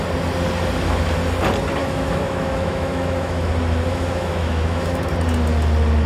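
JCB crawler excavator's diesel engine running with a steady whine as the bucket is lowered into the pit and digs; the engine gets louder and deeper about four and a half seconds in as it takes the load of the dig.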